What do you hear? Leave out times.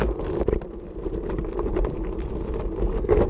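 Specialized mountain bike riding fast over a dirt singletrack, heard from a handlebar-mounted action camera: wind buffeting the microphone, the tyres crunching on dirt and the bike clattering over bumps.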